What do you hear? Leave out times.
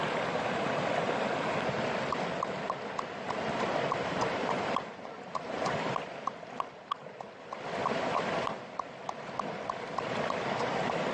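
Steady rush of a stream's running water.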